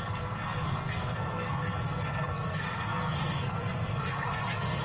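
ÖBB class 1020 electric locomotive and its passenger train approaching: a steady rumble of locomotive and wheels on the rails growing gradually louder, with a thin high squeal above it.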